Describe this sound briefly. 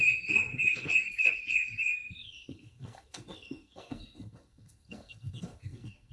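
Young White Leghorn chickens calling.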